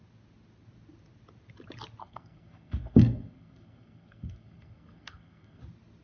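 Metal spoon clicking and scraping against a small ceramic bowl while stirring corn flour and sahlab powder with a little milk into a thick paste. One loud thump comes about halfway through.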